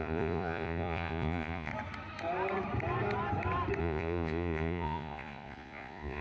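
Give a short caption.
Outdoor volleyball game.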